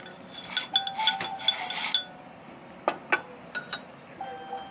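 Ceramic tableware clinking as the rice bowl is handled and scraped clean: a quick run of clinks with a short ring about a second in, then a few separate sharp clicks.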